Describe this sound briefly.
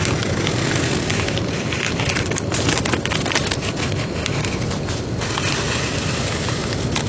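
Pencil tracing a design on the paper backing of fusible web: faint, soft scratching with small ticks and rustles of the paper.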